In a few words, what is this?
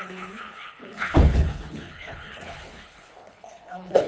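thump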